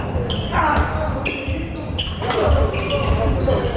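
Badminton doubles rally on a wooden indoor court: several sharp racket strikes on the shuttlecock, short high shoe squeaks and thuds of footwork on the floor, with players' voices in the hall.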